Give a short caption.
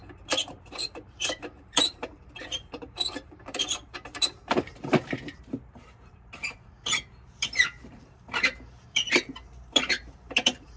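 Rusted metal air cleaner on a 1957 Plymouth being worked loose by hand and lifted off the carburettor.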